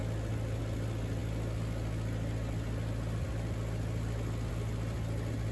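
Ford 8N tractor's four-cylinder flathead engine running at a steady speed while the tractor drives along, a loud even low hum with no revving.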